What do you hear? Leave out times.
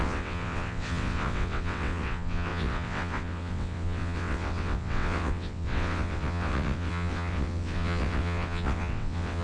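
Mountain bike riding fast down a dirt singletrack: tyres rolling over rough ground with constant rattles and knocks from the bike over bumps, under a heavy rush of wind on the camera microphone.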